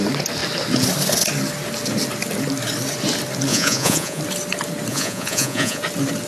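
Rottweiler faintly chewing and licking its lips over a bitten apple, with small wet clicks and one sharp click about one and a half seconds in.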